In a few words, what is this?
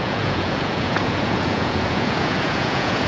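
rapids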